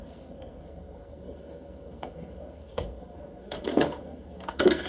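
A few light knocks and clatters of kitchen containers and a plastic lid being handled on a countertop, one about three seconds in and a cluster in the last two seconds.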